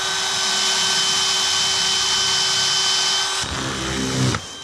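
Handheld electric drill running steadily as it drills the oil clearance hole back out through a newly fitted bronze bushing. About three and a half seconds in its sound turns lower and uneven, and it stops shortly before the end.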